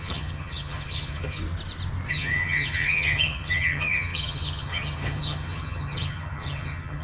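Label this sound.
bird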